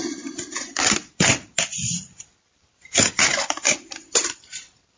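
Tarot cards being handled and laid down on a hard tabletop, giving a series of sharp, irregular clicks and light taps.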